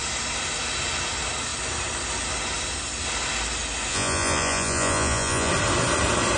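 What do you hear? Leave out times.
Brazing torch flame hissing steadily while a copper refrigerant line fitting is brazed.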